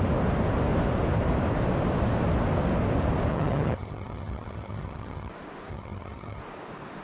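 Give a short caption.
Steady rushing noise of a mountain stream.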